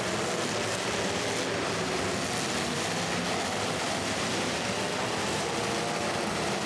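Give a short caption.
Several demolition derby cars' engines revving and running at once, a loud, continuous din with pitches that rise and fall as the drivers accelerate, echoing in an indoor arena. Now and then a dull crunch comes as the cars ram each other.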